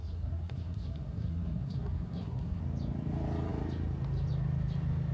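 A steady low mechanical hum that swells a little in the second half, with faint scattered high chirps and ticks over it.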